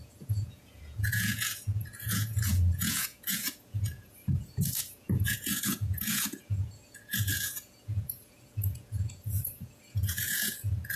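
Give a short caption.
Grapefruit spoon scraping the seeds and stringy pulp out of a halved acorn squash, in many short, irregular scrapes.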